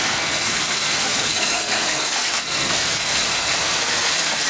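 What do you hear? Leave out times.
Asphalt millings pouring out of a dump trailer into a Superior 48-inch Razertail truck unloader: a loud, steady rush of loose, gravelly material.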